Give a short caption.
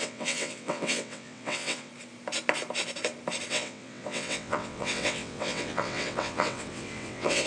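Pencil scratching across lined notebook paper in quick, uneven strokes as someone writes.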